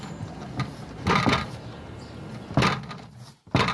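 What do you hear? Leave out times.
Scattered, irregular knocks and thuds over a faint steady background hiss.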